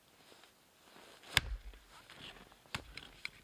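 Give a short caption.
Hatchet splitting wood on a stump chopping block.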